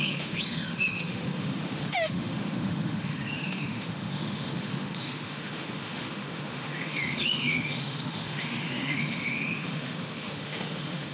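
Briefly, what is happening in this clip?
Male tortoise's mating squeaks as he mounts the female.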